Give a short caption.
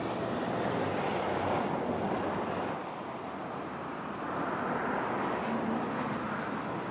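Freight train cars rolling along curved track: steel wheels clattering with thin wheel squeal, the noise growing louder as diesel-led trains pass close by.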